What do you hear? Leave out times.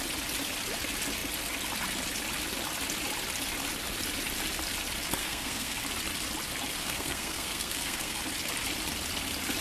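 Water fountain splashing and trickling steadily.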